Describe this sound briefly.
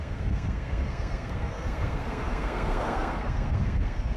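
Wind rumble on the microphone and tyre noise from an EcoReco M5 electric scooter rolling along asphalt at speed. A faint high whine comes and goes.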